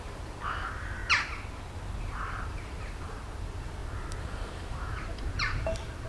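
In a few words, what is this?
bird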